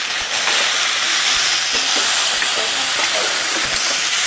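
Vegetable stuffing for mushroom caps sizzling steadily in a hot sauté pan while it is stirred with a heat-resistant spatula.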